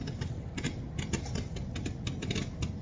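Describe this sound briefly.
Irregular sharp clicks and snaps over a low rumble, a few strong ones standing out.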